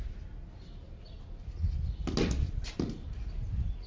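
Wind rumbling on an outdoor microphone, with sharp knocks about two and a half seconds and three seconds in.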